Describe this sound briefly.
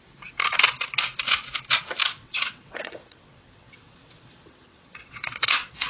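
Utility knife blade carving into a crumbly bar of dark soap.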